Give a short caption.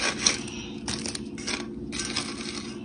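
Donut holes being rolled by hand in granulated sugar in a metal pan.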